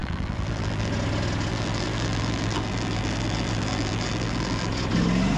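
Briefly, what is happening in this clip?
The Lucas Mill 618 sawmill's 18 hp Vanguard V-twin engine runs steadily at low speed.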